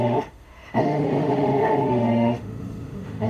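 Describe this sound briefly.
Golden retriever growling at another dog in long, drawn-out pitched growls, four in a row with short pauses between. The growls come after a short falling whine.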